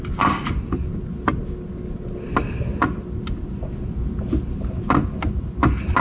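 Irregular light clicks and taps, about seven of them, as a soldering iron tip and hands work against a hard plastic switch panel while welding the plastic.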